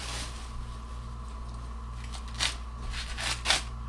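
Corn husks being ripped and stripped from ears of corn by hand, giving a few short crackly tears about halfway through and near the end. A steady low hum runs underneath.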